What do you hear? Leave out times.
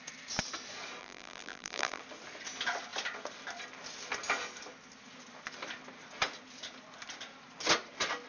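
A chimney inspection camera scraping and knocking against the flue walls as it is lowered, giving irregular clicks and rubbing over a constant hiss and hum.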